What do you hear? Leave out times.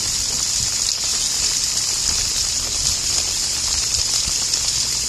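Steady hiss of water that runs unchanged throughout.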